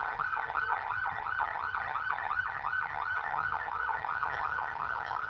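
A siren sounding a rapid yelp, its pitch rising and falling about three and a half times a second without a break.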